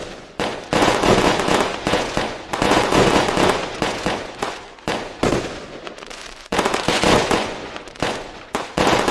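Fireworks going off: a run of sudden bangs, some close together, each dying away over a second or so.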